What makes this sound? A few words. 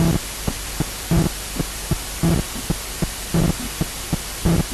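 heartbeat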